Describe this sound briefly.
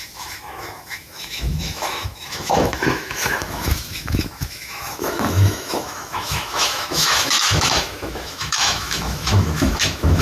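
Dogs playing together on a sofa.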